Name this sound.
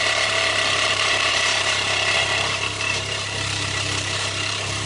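power drill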